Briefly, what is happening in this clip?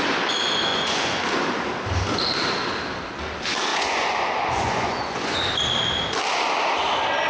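Squash rally: the ball cracks off rackets and smacks into the walls in quick succession, with short high squeaks of shoes on the wooden court floor between the hits.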